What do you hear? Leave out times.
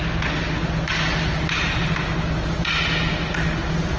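Kali training sticks clacking together as two partners run a Filipino martial arts stick drill, one feeding strikes and the other blocking and catching them.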